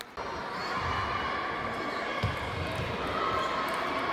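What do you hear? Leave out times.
Table tennis play in a large hall: faint clicks of the celluloid ball under the steady chatter of many people, with dull low thuds on the floor a few times.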